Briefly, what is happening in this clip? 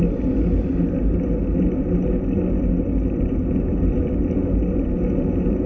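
Steady, loud rumble of wind and road vibration on a bicycle-mounted camera riding at speed on asphalt, with a few faint clicks.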